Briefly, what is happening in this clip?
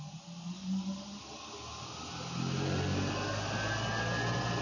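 A few faint clicks.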